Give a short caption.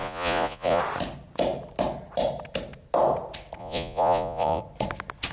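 Wooden pestle pounding fresh coriander and green chillies with spices in a clay mortar.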